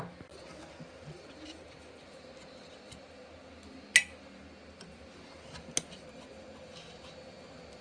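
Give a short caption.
A hand tool and a metal fan blower housing knocking and scraping against each other on a workbench.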